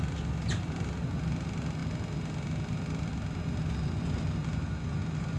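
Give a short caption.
Cabin ride noise of a Solaris Trolino 12 trolleybus under way, a steady low rumble and hum. Over it the electric traction drive whines.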